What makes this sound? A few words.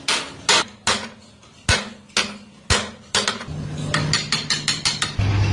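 hammer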